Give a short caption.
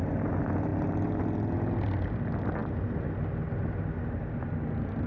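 Motorcycle engines and road traffic running, the engine pitch rising and falling.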